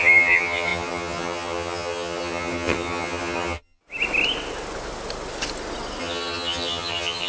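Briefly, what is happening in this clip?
Wild songbirds singing short, warbling phrases again and again over a steady outdoor background hiss.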